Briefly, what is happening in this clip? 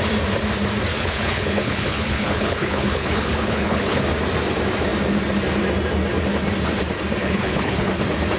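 Coal train hopper cars rolling past at steady speed: a continuous rumble of steel wheels on rail, with a steady low hum running under it.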